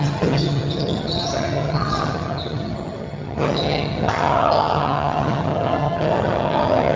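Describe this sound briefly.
Basketball game in a gymnasium: the ball bouncing on the hardwood floor amid spectators' and players' voices and shouts, echoing in the large hall.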